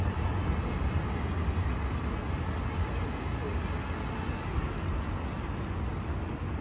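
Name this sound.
train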